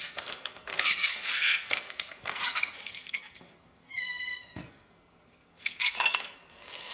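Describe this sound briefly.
Plastic bag rustling and metal tongs scraping and clinking against chunks of dry ice as a piece is picked out.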